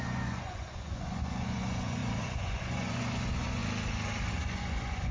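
Small motor scooter engine running steadily as the scooter rides along the road.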